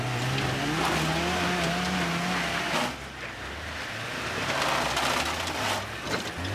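Suzuki SJ off-road jeep's engine revving hard under load as it climbs over rock: the pitch rises in the first second and is held high for a couple of seconds, then drops and picks up again, with tyres scrabbling and spinning on the rock.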